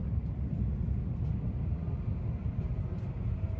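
Steady low rumble of a moving tram heard from inside the car: wheels on the rails and running gear, with faint high tones over it.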